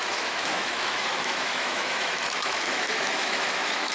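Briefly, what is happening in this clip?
HO scale model train rolling along the track, heard close up from aboard.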